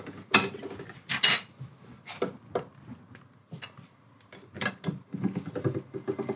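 Sheet metal and steel parts clanking and clinking on a manual slip-roll machine and steel workbench as the rolls are set and the sheet is worked, with a loud ringing clink about one and a half seconds in.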